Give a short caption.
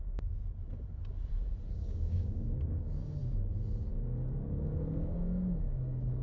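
Renault Clio 1.3 TCe four-cylinder turbo petrol engine heard from inside the cabin, running at high revs while the car slows.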